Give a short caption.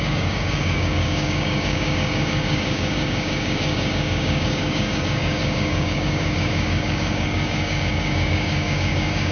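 A steady mechanical hum, like a room fan or air-conditioning unit.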